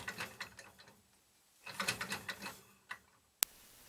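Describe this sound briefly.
Home-built four-bar-link Stirling engine turned over by hand as a compression check at atmospheric pressure.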